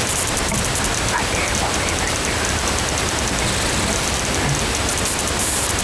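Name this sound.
microphone hiss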